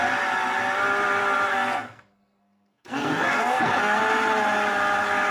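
Countertop electric blender running, blending sliced banana and egg into pancake batter. It stops about one and a half seconds in and is switched on again about a second later, its motor whine climbing as it spins up before settling into a steady run.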